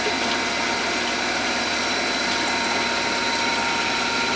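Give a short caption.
Aquarium pump and filter running steadily: a constant hum and watery hiss with a faint high whine.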